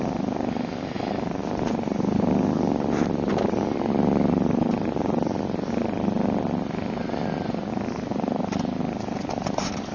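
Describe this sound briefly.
A mother cat and her nursing kittens purring steadily.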